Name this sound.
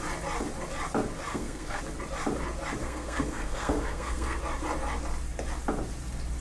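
ladle stirring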